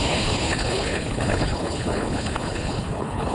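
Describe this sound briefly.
Wind rushing over the microphone of a camera on a moving bicycle, mixed with road and tyre noise and passing city traffic.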